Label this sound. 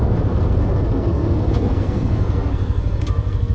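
vehicle engine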